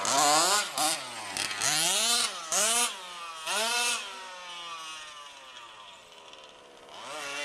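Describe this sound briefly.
Zenoah G320 two-stroke engine with a V2 Dominator tuned pipe in a 1/5-scale HPI Baja SS, revving hard and backing off again and again as the car runs back and forth, with a few short throttle blips and two quieter gaps. The high-speed needle is set slightly lean.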